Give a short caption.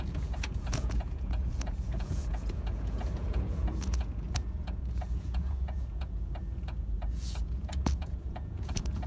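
A 2001 Dodge Dakota crew-cab pickup being driven, heard from inside the cab.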